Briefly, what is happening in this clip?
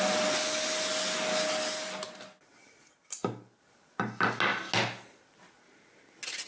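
A small milled wooden bowl being worked over by hand.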